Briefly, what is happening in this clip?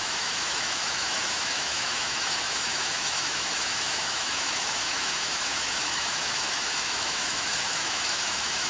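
Steady rain falling at night: an even, unbroken hiss of rain on surfaces.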